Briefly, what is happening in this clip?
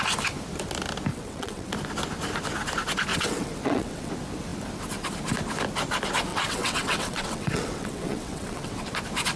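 Bare fingers rubbing shoe cream into a black leather shoe: faint scratchy rubbing strokes that come in spells.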